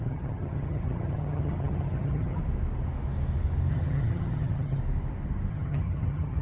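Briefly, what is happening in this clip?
Steady low rumble with a fainter hiss over it, the background noise of a large vaulted underground cistern.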